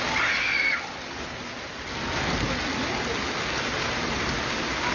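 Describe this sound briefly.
Hail and heavy rain pelting a paved street.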